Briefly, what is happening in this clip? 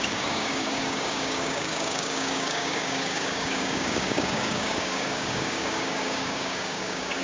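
Town street ambience.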